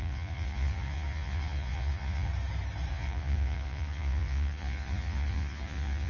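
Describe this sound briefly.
Modified 1988 Mustang GT's 306 cu in small-block Ford V8, fitted with a Trick Flow cam, long-tube headers and Mac pro-dump mufflers, running at idle on a tune that still needs professional work.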